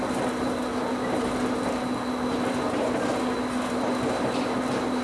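Bombardier CITYFLO 650 rubber-tyred metro train running along its guideway, heard from inside the front car: steady rolling noise with a steady electric hum, and one thump about three seconds in.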